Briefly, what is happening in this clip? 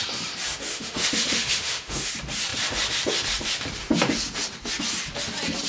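Hands rubbing rough paper laid over an inked lino block to burnish the print onto it: a continuous dry rustle of quick back-and-forth strokes, some louder than the rest.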